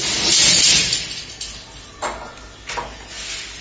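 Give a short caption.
A wooden door being shut and bolted.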